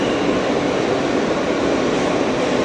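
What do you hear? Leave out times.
Steady rumble and rush of an R160 New York City Subway car running along the track, heard from inside the car.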